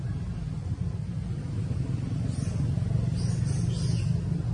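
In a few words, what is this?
rumble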